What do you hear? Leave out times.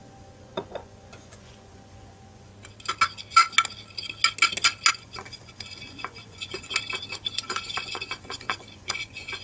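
A metal fork clinking and scraping against a glass baking dish as a soy sauce and spice marinade is mixed.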